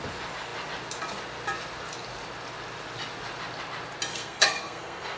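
Sweet peppers and onion frying in a pan with a steady sizzle, while metal tongs click and scrape against the pan several times; the loudest knock comes about two-thirds of the way through.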